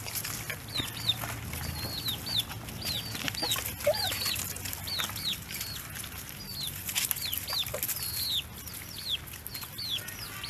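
Chicks peeping: short, high, falling peeps, often two close together, repeated about twice a second.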